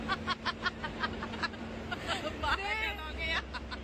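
Women laughing together in a quick run of short bursts, then a few spoken words, over a steady low hum.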